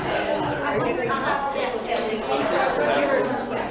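Indistinct chatter of many people talking at once, a room full of overlapping conversations.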